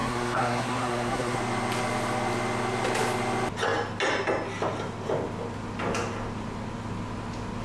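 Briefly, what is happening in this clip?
Hand work on steel parts: scattered knocks and clanks as a welded mild-steel bar structure is unclamped and test-fitted to the car, over a steady hum.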